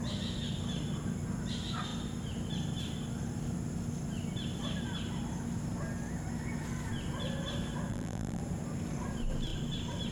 Soundscapes > Urban
250722 051113 PH Dawn chorus and light rain at sunrise in Filipino suburb
Dawn chorus and light rain at sunrise in a Filipino suburb. I made this recording at about 5:15AM, from the terrace of a house located at Santa Monica Heights, which is a costal residential area near Calapan city (oriental Mindoro, Philippines). One can hear the atmosphere of this place at sunrise, with some crickets, dawn chorus from local birds that I don’t know, roosters and dogs barking in the distance, as well as some distant fishermen’s motorboats. At #6:46, the cicadas start to make their noise, and at #11:35, the bell from the nearby church will start to ring while big dark clouds and light rain are approaching, forcing me to stop the recorder before it will become too wet ! Recorded in July 2025 with a Zoom H6essential (built-in XY microphones). Fade in/out applied in Audacity.